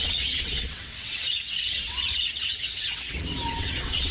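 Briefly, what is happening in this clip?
Budgerigars chattering and warbling, a dense unbroken stream of short high chirps.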